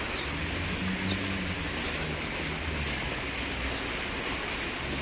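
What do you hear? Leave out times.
Steady rain falling on a paved square, an even hiss with scattered short high ticks.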